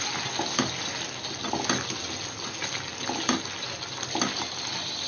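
Creamy chicken curry simmering in a pan with a steady hiss, with a few soft scrapes and knocks from a wooden spatula stirring it.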